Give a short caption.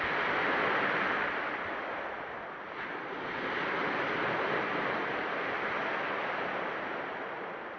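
Small waves breaking on a pebble beach and drawing back over the stones, tumbling the pebbles in the wash.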